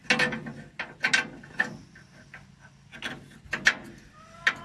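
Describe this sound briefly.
Irregular metallic clicks and knocks of a spanner working a transmission cooler line fitting on a radiator as it is tightened, over a steady low hum.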